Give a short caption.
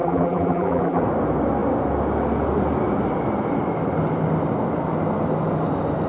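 Engine noise of a Boeing 747-8 jetliner with four GEnx-2B turbofans, flying low overhead on approach with the gear down: a steady, heavy rumble that slowly fades as the jet moves away.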